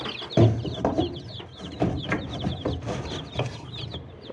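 Baby chicks peeping continuously in a brooder, many short high falling cheeps overlapping. A few sharp knocks and a dull thump about half a second in.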